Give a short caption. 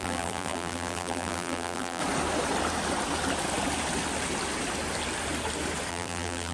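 Small rocky woodland brook running steadily over stones and little cascades, an even rush and babble of water.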